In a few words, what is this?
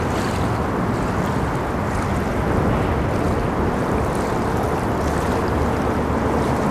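river and traffic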